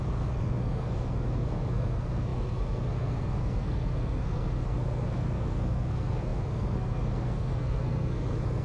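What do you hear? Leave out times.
Steady drone of a semi-truck cruising at highway speed, heard inside the cab: engine hum and tyre and road noise. A strong low hum, even and unchanging throughout.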